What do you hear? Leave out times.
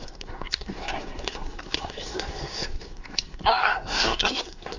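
A person biting and chewing braised pig's trotters: a continuous run of wet mouth clicks and smacks.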